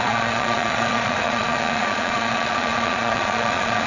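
Hot air gun blowing steadily while heating a chip on a laptop motherboard, an even rushing of air with a faint steady hum in it.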